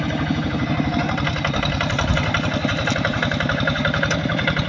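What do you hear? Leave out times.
A two-wheel hand tractor's single-cylinder diesel engine running steadily under load as it pulls a moldboard plough through wet paddy mud, with a fast, even firing beat.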